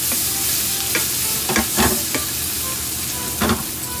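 Diced onion sizzling in butter in a stainless steel pan, stirred with a wooden spatula that scrapes and knocks against the pan several times.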